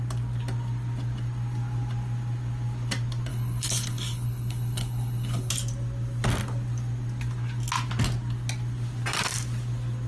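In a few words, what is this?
screws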